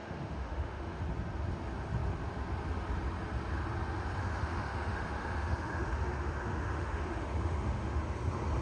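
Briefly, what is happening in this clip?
Jet airliner engines at taxi power.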